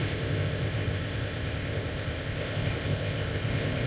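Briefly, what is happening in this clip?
New Holland TX-series combine harvester running with a steady engine hum.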